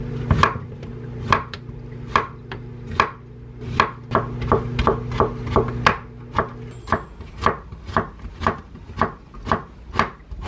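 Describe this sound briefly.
Chef's knife chopping vegetables on a wooden cutting board, dicing Korean zucchini and mushrooms.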